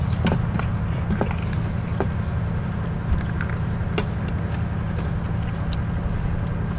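Eating at a table: scattered light clicks and taps of a spoon and fingers on plates, over a steady low hum.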